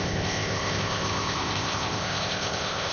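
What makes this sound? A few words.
tractor engine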